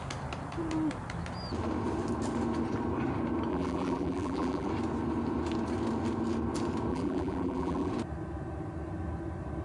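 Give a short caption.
Car driving: a steady engine drone over low road rumble.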